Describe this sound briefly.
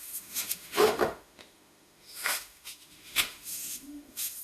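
Restored pruning shears being handled and put back together, with scattered clicks and rustles of metal and plastic grips.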